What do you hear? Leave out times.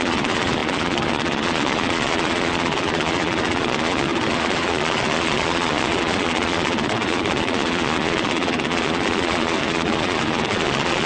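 Loud, steady roar of heavy machinery mixed with wind, holding at one level with no breaks.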